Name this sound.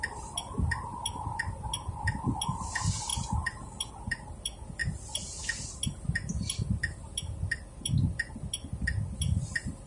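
turn signal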